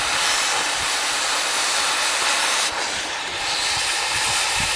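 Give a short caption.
Oxy-fuel cutting torch hissing steadily as it cuts gouges into the thick steel ear of an excavator bucket. The hiss drops off briefly a few times.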